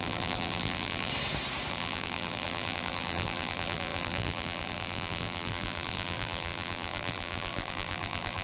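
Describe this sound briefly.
Stationary engine driving a homemade band sawmill, running steadily.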